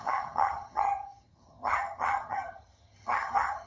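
A dog barking in three quick runs of three or four barks each.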